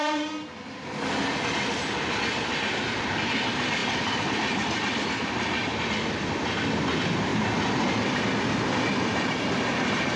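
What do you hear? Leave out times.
A short intro chime.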